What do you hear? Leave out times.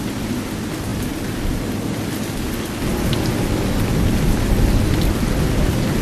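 Steady rain falling on the Anderton Boat Lift's wet iron structure.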